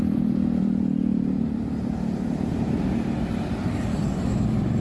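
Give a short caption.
Road traffic.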